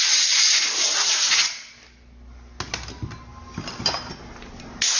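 Compressed-air blow gun hissing as it blows debris and old glue dust out of a variable-speed motor pulley disc: one blast for about the first second and a half, another starting near the end. Between the blasts, light clicks and knocks of metal parts being handled on a bench.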